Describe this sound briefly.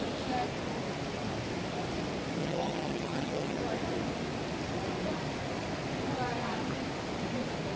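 Crowd hubbub in a large, echoing shopping-mall atrium: many indistinct voices and footsteps over the steady splashing of an indoor fountain.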